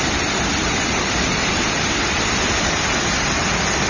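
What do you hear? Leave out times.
Waterfall rushing.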